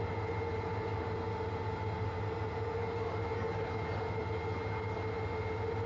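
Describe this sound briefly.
Sightseeing boat's engine running steadily under way: a constant low drone with a steady whine on top, over the rush of water and air.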